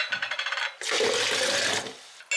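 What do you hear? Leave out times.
A plastic food storage container with a snap lid and a glass jar being handled and set down on a wooden cutting board.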